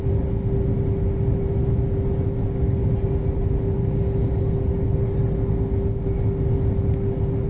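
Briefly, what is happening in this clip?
Steady running rumble of a passenger train in motion, heard from inside the carriage, with a constant mid-pitched hum over it.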